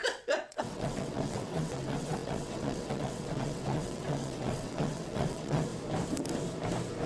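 Treadmill running under load, with a person's footfalls thudding on the belt about three times a second over the machine's steady whir, starting about half a second in.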